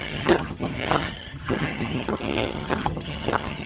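Footsteps on a gravel track at a steady walking pace.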